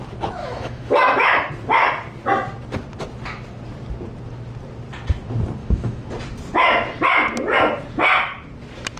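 Dog barking in two short runs of about four high, sharp barks each, about half a second in and again near the end.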